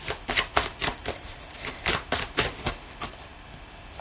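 Tarot cards being shuffled by hand: a quick run of card-on-card strokes, about four or five a second, that stops a little before the end.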